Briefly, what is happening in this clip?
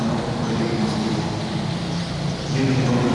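Speech only: a man giving a religious lecture in Indonesian.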